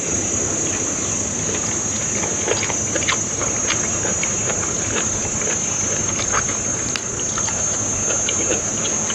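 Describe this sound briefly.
Insects trilling in a steady, high-pitched drone, with scattered soft clicks and smacks of a person chewing food close to the microphone.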